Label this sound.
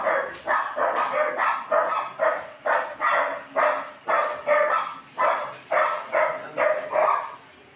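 dog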